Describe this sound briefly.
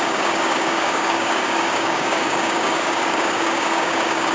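English Electric 16-cylinder turbocharged diesel engine of a Class 50 locomotive, idling steadily.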